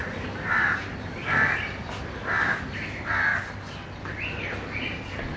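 A bird calling five times in a row, about one call a second, followed by fainter calls.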